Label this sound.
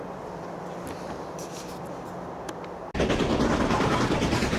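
train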